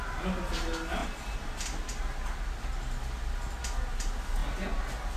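Indistinct, low voices talking in a room over a steady low electrical hum, with a few sharp clicks scattered through.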